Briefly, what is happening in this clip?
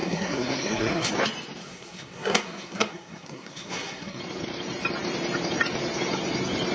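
Heavy forging machinery running with a steady drone as a hot steel bearing-ring blank is forged.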